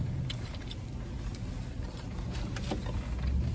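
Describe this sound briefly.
Low, steady vehicle rumble heard inside a car's cabin, swelling a couple of times, with a few light clicks.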